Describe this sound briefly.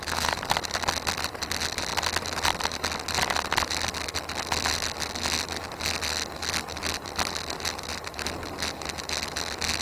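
Wind and road noise picked up by a camera mounted on a road bike's handlebar while riding, a steady rushing hiss full of small knocks and rattles from the mount over the road surface.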